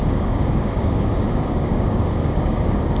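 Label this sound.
tow hook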